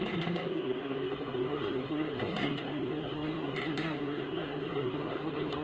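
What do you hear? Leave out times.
Elestar industrial sewing machine stitching the side seam of a fabric pouch, its motor humming steadily, with a few short clicks scattered through.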